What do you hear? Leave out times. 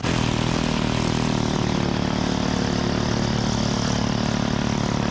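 Stihl gas string trimmer running at high throttle while cutting grass.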